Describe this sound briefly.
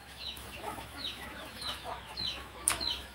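Chickens peeping and clucking in the background.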